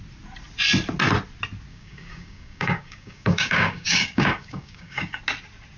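Wooden workpieces knocking and clattering against each other and the bench as a wooden glazing bar and a block of wood are handled: a run of about nine irregular knocks.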